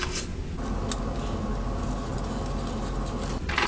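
Small craft scissors snipping through sublimation transfer paper: a few faint snips near the start, then a few sharper clicks near the end.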